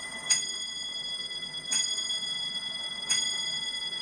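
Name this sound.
grandfather clock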